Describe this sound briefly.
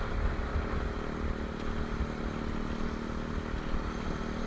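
Motorcycle engine running steadily on the move, its note shifting a little with the throttle, over a low rumble of wind buffeting the microphone.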